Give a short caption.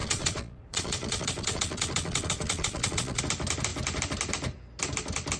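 1954 Underwood Universal portable typewriter being typed on.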